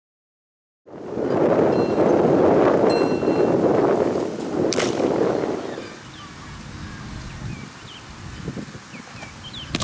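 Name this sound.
baseball mitt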